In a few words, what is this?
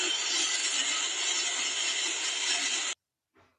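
rushing water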